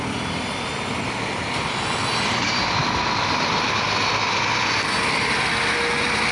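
Helicopter turbine engine and spinning main rotor running on the ground: a loud, steady noise with a faint whine that slowly grows a little louder.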